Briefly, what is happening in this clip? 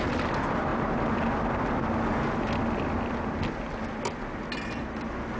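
Toyota Soarer's turbocharged 1JZ-GTE inline-six, heard from inside the cabin.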